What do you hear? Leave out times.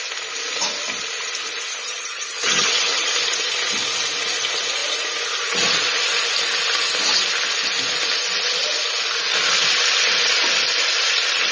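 Raw chicken pieces sizzling in hot oil and ginger-garlic paste in an aluminium pressure cooker, with a wooden spoon stirring and scraping.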